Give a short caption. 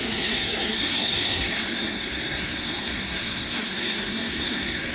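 Onboard sound of an N scale model of the Union Pacific GTEL 26 gas-turbine locomotive, playing a steady jet-like turbine whine and rush.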